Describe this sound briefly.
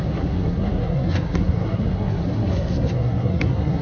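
Steel window-scraper blade on a long pole pushed across soapy glass, with a few faint ticks as the blade catches on adhesive residue stuck to the glass. A steady low hum runs underneath.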